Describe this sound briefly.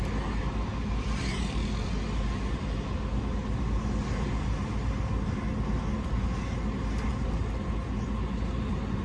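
Car driving through city streets: a steady low rumble of engine and tyres on the road, with a few faint brief noises from passing traffic.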